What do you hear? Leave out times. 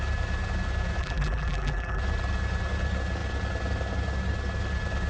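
Helicopter rotor and engine noise heard from aboard the aircraft: a steady low rumble with a thin, unchanging high tone above it.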